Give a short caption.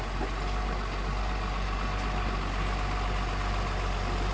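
Motor grader's diesel engine running steadily with a low drone.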